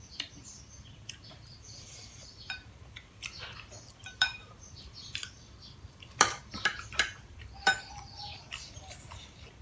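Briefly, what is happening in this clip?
Mealtime eating sounds: people chewing cooked moringa pods, with scattered small clicks and clinks of a metal spoon against ceramic bowls and plates.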